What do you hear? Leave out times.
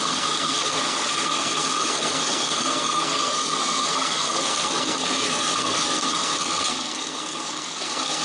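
Bathtub faucet running steadily.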